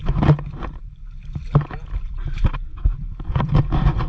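Shallow pond water and wet mud being scooped and worked by hand, in irregular splashes and sloshes about a second apart.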